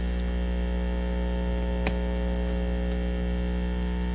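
Steady electrical mains hum in the sound system, a low buzz with its overtones, with a single short click about two seconds in.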